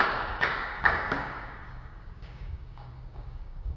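Table tennis ball bouncing repeatedly, about two sharp echoing pings a second, that stop about one and a half seconds in. A few faint taps follow.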